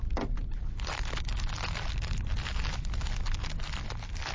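Crinkling and rustling of small gear being handled, a run of quick crackles from about a second in, over a steady low rumble.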